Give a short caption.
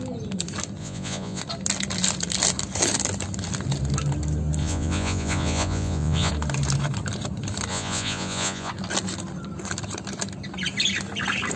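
Plastic chocolate-bar wrapper crinkling and rustling in the hands as it is opened.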